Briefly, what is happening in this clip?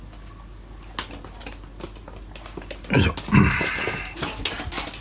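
Toy poodle's claws clicking and skittering on a hard, glossy floor as it moves.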